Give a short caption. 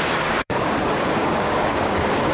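Rocky hill stream flowing over boulders.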